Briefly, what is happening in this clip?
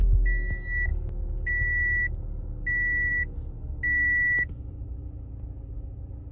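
A Toyota Camry's engine is started: after a couple of clicks it catches, the revs flare and fall back, and it settles into a steady idle.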